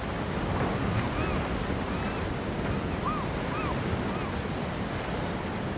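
Sea surf washing steadily against rocks, with some wind. A few short rising-and-falling tones come and go between about one and four seconds in.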